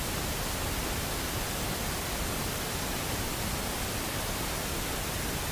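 Steady hiss of recording background noise, even and unchanging, with no other sound.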